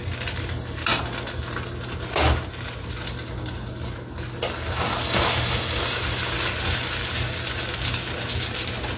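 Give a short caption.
Red plastic spaghetti server scraping and knocking against a nonstick pot and a ceramic plate as spaghetti is dished out, under a low steady hiss.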